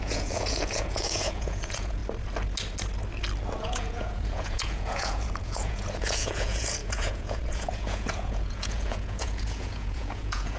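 Close-up chewing and biting of crunchy food, with many sharp, irregular crunches, over a steady low hum.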